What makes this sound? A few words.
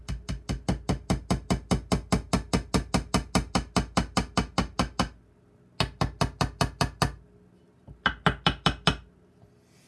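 hammer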